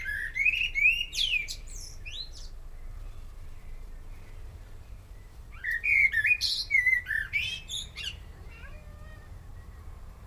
rue de la fontaine billenois, DIJON
birds early in the morning